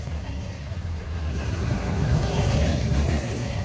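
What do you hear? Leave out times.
Double-stack intermodal freight cars rolling past close by.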